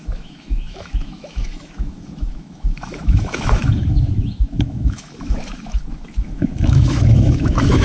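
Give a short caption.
Water splashing and sloshing around a paddleboard while a hooked bass is fought to the board on a fly rod, with knocks and rubbing from handling the rod and line.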